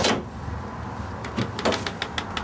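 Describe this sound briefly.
A front door being unlocked and opened: a series of sharp clicks and knocks from the lock and handle.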